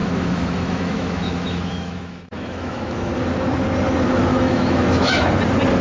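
Swollen, muddy floodwater rushing past with a steady low machine hum underneath and a few faint bird chirps. The sound drops out for a moment at an edit about two and a half seconds in.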